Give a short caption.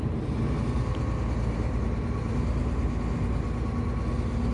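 Tractor-trailer's diesel engine running steadily under way, with road and tyre noise heard inside the cab.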